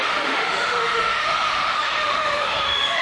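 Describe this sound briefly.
Crowd of spectators in a large sports hall, many voices talking and shouting at once.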